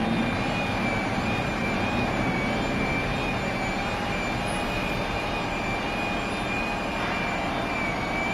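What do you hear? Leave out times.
Steady drone of engines running in stalled street traffic, with a high, even whine over it.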